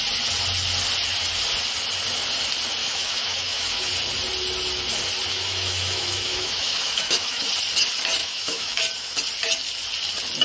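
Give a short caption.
Chopped onions and green chillies frying in hot oil in a stainless steel pan.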